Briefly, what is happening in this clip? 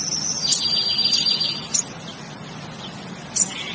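Wild birds chirping.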